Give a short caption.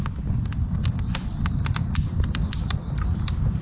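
Split-wood campfire crackling.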